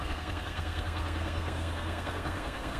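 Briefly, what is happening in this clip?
Motorcycle engine idling, a steady low rumble.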